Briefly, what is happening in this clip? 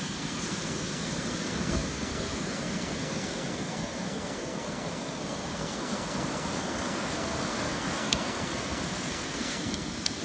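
Ocean surf breaking and washing up a sandy beach in a steady rush, with wind buffeting the microphone.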